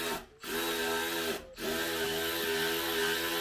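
Cordless power drill running in three bursts, a short one, one of about a second and one of about two seconds, its motor whine sagging in pitch as each stops, driving fasteners to mount a table on a Jeep tailgate.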